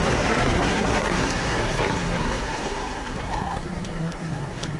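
Inside the cabin of a Nissan 350Z being driven on a circuit: an even hiss of tyre and wind noise over the low hum of its 3.5-litre V6, gradually getting quieter, with a few short sharp knocks.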